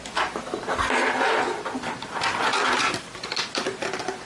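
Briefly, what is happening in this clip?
Hard clear plastic packaging and plastic toy parts being handled on a tabletop.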